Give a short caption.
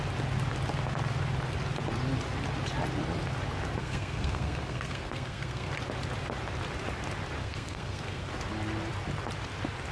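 Rain falling on tree leaves: a steady patter with many irregular, sharper single drops striking close by.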